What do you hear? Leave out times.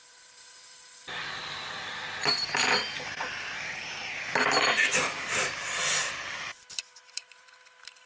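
Light, scattered clicks and taps of small hand tools against a phone and the tabletop, as the back glass is worked loose and lifted off.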